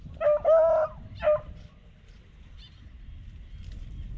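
Hunting beagles baying in short calls, three in the first second and a half, the middle one held a little longer. This is the hounds giving tongue as they follow a rabbit.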